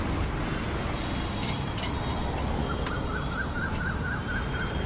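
Chole sizzling on a large hot iron tawa, with a steel ladle clinking and scraping against the metal, over steady road traffic. A faint warbling tone sounds from about three seconds in.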